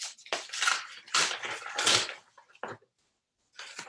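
Paper crinkling and rustling as a mailed envelope and the papers inside it are handled and opened, in a run of crackly bursts. There is a short pause about three seconds in, and the rustling starts again near the end.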